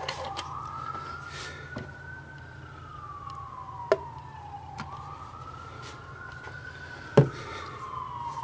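Emergency vehicle siren wailing, its pitch slowly rising and falling about every five seconds, with a second siren tone overlapping it near the end. Two sharp knocks stand out, about halfway and three-quarters of the way in.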